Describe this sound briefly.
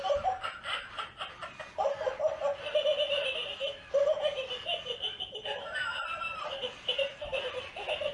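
Plush laughing-dog toy playing its recorded belly laugh.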